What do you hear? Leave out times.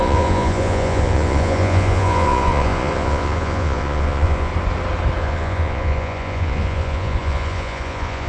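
Bobcat skid-steer loader's engine running as the machine drives away across an icy driveway.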